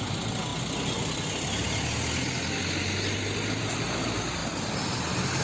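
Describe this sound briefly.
Heavy diesel dump truck running on a road as it drives past, its engine a steady low drone under road and tyre noise.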